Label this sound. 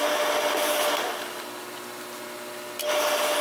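steam iron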